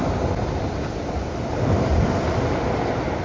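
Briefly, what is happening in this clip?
Sea waves breaking and washing up a pebble beach at high tide.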